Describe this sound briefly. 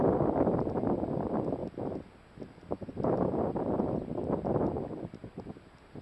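Wind buffeting the camera microphone in gusts.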